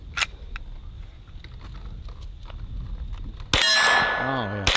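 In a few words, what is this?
carbine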